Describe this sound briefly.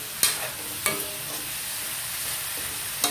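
Metal spatula clacking and scraping against a large metal wok while vegetables are stirred, about a dozen irregular knocks over a steady sizzle of frying.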